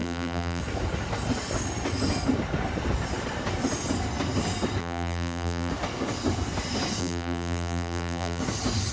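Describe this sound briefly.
JR E231 series electric commuter train running close by as it pulls away from a station, a steady rumble of wheels on the rails.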